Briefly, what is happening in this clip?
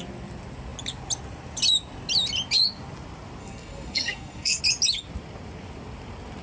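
A flock of rosy-faced (peach-faced) lovebirds calling: short, sharp, high-pitched chirps and squawks, singly and in quick clusters at irregular intervals.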